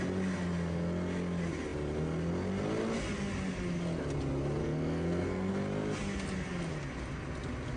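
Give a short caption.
Renault 19's transplanted Mégane RS 2.0-litre turbocharged four-cylinder (F4R 774), heard inside the cabin, accelerating hard from a standing start.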